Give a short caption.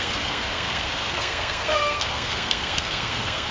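Steady rain falling, a continuous even hiss. A few brief clicks stand out over it.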